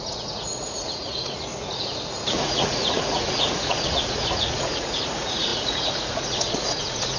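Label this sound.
frying meat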